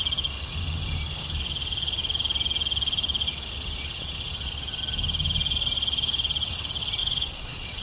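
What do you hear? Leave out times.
A chorus of insects trilling from the garden vegetation: a continuous shrill, high-pitched buzz with rapidly pulsing calls layered over it.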